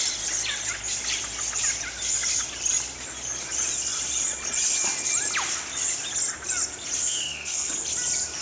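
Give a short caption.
A continuous chorus of high, shrill screeching calls from a large flock of Little Lorikeets, with scattered short chirps of other birds lower down.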